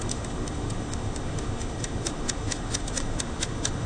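Wall clock ticking in a quiet room: a run of sharp little ticks that come clearer and quicker in the second half, over a faint steady hum.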